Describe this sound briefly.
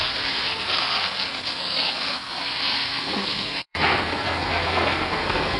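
Steady hiss of skis sliding over packed snow, mixed with wind rushing on the microphone.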